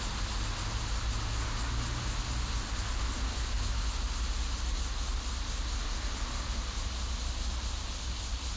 Yuemei Zlementary School, Guanshan Township - Cicadas sound
Cicadas sound, Birdsong, Traffic Sound
Guanshan Township, 月眉